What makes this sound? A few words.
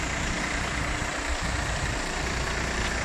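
truck engine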